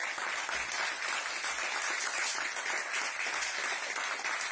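Audience applauding: dense, steady clapping from a small seated crowd.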